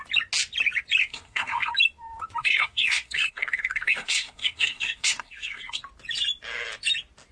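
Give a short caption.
Budgerigar warbling: a long, fast run of chirps, chatter and sharp clicks, broken by a few short pauses.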